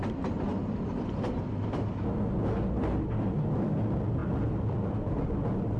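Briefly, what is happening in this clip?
Narrow-gauge heritage train carriage running along the track, heard from inside: a loud, steady rumble of wheels on rail with frequent irregular clicks and rattles from the wooden carriage.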